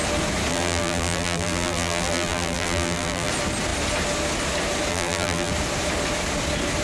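Iron ore processing plant machinery running: a steady, loud mechanical rattle and rumble, likely ore moving through a motor-driven screen or feeder, with a thin steady whine over it.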